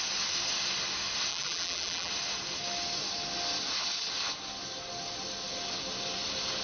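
Steady hiss of HHO oxyhydrogen gas mixed with ambient air streaming from a small copper nozzle onto a glowing platinum catalyst, heating it without a flame.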